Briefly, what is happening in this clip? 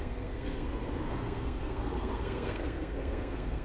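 Double-stack container freight train rolling past on the adjacent track: a steady, loud rumble and clatter of steel wheels on rail, with a faint ringing hum and short high-pitched squeals now and then.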